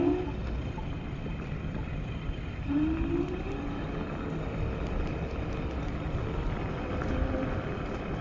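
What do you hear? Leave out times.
Wind rush and tyre rumble from the Wolf Warrior dual-motor electric scooter riding at speed.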